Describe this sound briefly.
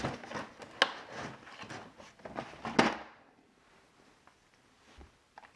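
Workshop handling noise.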